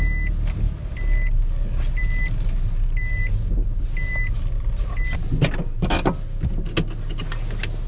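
Car engine idling with an in-car warning chime beeping about once a second, six times. A few knocks and clunks follow, then the engine cuts off near the end.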